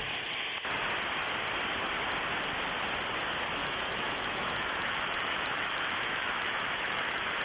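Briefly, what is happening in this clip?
Factory machinery running with a steady, loud hiss-like noise.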